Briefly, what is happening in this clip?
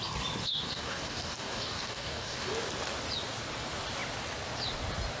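Birds chirping.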